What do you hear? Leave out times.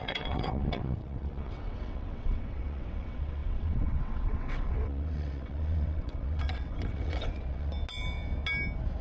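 A heavy diesel engine runs steadily underneath, while steel rigging gear (shackles, a snatch block and winch wire rope) clanks and clinks as it is handled.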